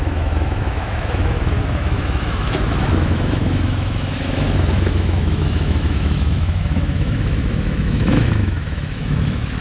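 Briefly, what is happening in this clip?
Motorcycle engine running while being ridden, recorded on board, its low drone shifting in pitch several times.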